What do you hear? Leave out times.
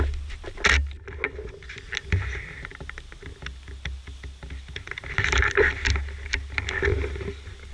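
Rustling, crackling and handling noise of a camera carried along a night-time forest path.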